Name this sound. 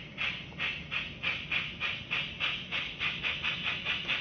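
model locomotive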